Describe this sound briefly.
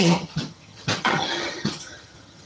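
Irregular clicks, knocks and short rustles from a mountain bike and its rider balancing in place on a carpeted floor, with a few longer hissing sounds in between.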